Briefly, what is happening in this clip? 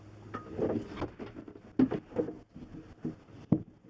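Scattered knocks and bumps of things being handled in a small boat cabin, a few of them sharp, over a steady low hum.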